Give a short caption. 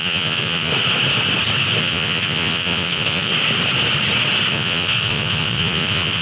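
Night campsite ambience.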